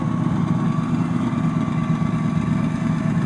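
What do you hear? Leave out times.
Engine of a modified off-road 4x4 running steadily at idle close by.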